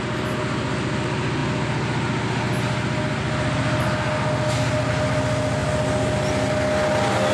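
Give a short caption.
Norfolk Southern diesel-electric locomotives hauling a freight train as it approaches and passes close by. A steady engine rumble carries a steady whine above it.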